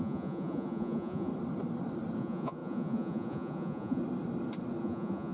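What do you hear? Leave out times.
Steady in-flight cabin noise inside an Airbus A380-841 heard from a window seat over the wing: the drone of its Rolls-Royce Trent 900 engines and air rushing past the fuselage during the descent.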